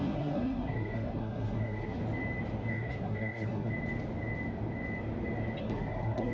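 Metro train's door-closing warning beeping: a high beep repeated about twice a second for several seconds over the low hum of the stopped train. A sharp knock near the end.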